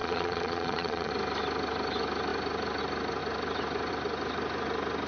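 Vehicle engine idling steadily, loud and close, as from inside the car.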